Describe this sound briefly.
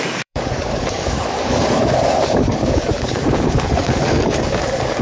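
Storm rain and hail coming down hard, growing louder.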